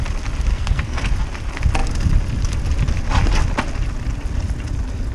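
Mountain bike running fast down a dirt forest trail: tyres rolling over packed dirt and dry leaves, with scattered clicks and rattles from the bike over bumps, over a steady low rumble of wind and vibration on the handlebar camera.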